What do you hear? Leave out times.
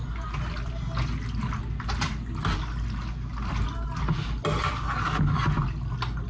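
Sauced rigatoni being tossed and stirred in a metal baking pan: soft wet squelching of the pasta, with a serving utensil knocking against the pan now and then.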